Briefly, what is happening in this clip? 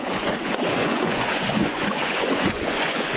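A hooked wels catfish thrashing and splashing hard in shallow water close to the bank, fought on the rod.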